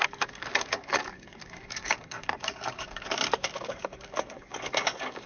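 Irregular plastic clicks, taps and scrapes as the 370Z's OEM fuel pump assembly is worked at an angle into the fuel tank opening by gloved hands, a tight fit.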